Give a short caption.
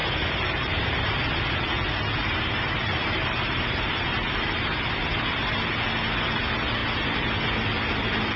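CFM56-powered Airbus A320 jet engines at takeoff thrust, heard from a distance as a steady, even rush of noise while the airliner climbs away.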